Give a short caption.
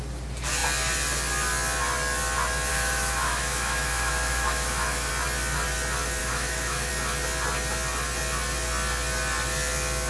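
Electric dog grooming clippers running steadily as a dog's coat is shaved down, over a constant low hum.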